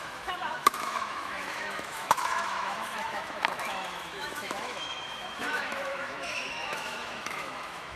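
Pickleball paddles hitting a hard plastic ball: three sharp pops about a second and a half apart in the first half, with fainter hits later, over background voices.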